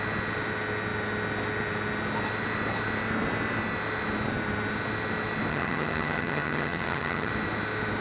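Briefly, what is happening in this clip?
Electric motor and propeller of a HobbyZone Champ micro RC plane in flight, heard from a keychain camera on the plane: a steady whine in several tones whose pitch shifts slightly now and then, over a rush of airflow noise.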